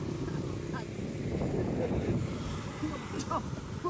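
A motorbike passing on the road, its engine noise swelling about halfway through and then fading, with wind rumble on the microphone.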